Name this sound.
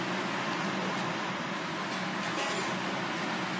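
ladle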